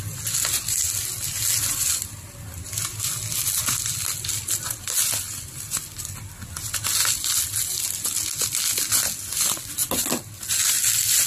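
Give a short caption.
Plastic bubble wrap being crinkled and pulled off a small boxed item, with irregular crackles and rustling throughout. A steady low hum runs underneath.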